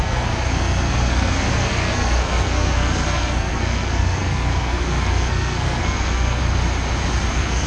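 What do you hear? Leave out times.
Steady low rumble of city traffic.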